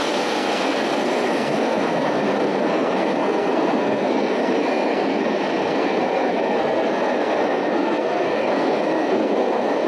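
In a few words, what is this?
steam train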